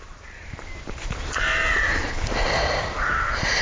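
A crow cawing: a hoarse call about one and a half seconds in and a shorter one near the end, over a low rumble.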